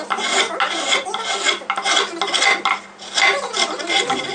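A long hand file shaping the edge of a solid walnut chair seat, rasping the wood in quick repeated strokes, about three a second, with a short pause a little past halfway.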